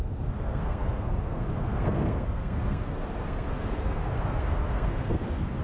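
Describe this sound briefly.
Wind rushing over the camera microphone during paraglider flight, a loud, steady low buffeting from the airflow.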